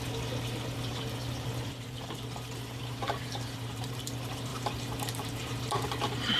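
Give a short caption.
Reef aquarium sump running: a steady wash of circulating water over a constant low pump hum.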